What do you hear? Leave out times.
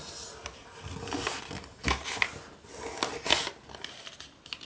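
Sheet of origami paper being folded and creased by hand on a tabletop: irregular rustles, paper sliding on itself and fingers pressing along the folds.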